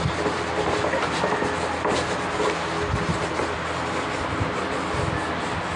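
Pencil scratching on paper while drawing in a book, with a few light taps and a steady low hum underneath.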